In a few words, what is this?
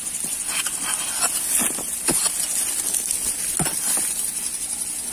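hoe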